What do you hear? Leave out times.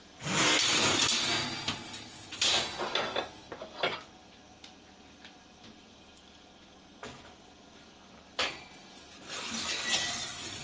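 Wire oven racks sliding and rattling as a glass baking dish goes onto them, with several sharp knocks of metal and glass.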